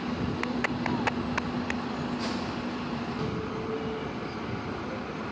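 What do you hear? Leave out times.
Idling fire trucks in steady city traffic noise.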